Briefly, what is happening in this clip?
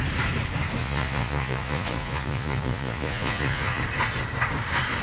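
Narrow-gauge steam train of East Broad Top 2-8-2 No.15 passing at a distance.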